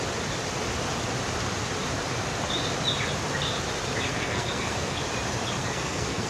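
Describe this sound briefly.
Fountain water splashing steadily as jets fall into a shallow channel and water spills down stone steps, with small birds chirping now and then.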